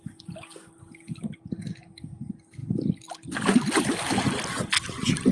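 Water splashing and knocking, with irregular low knocks at first, then a much louder splashing rush about two-thirds of the way through.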